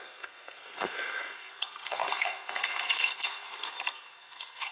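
Clock parts being handled on a workbench: the clock housing and small metal pieces knocking and clinking, with one sharp knock about a second in, then a run of light clicks and clinks.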